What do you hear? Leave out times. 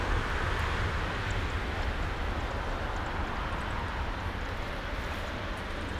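Jet engines of a Boeing 777 freighter running at taxi power: a steady rumbling hiss that slowly fades as the aircraft moves along the taxiway.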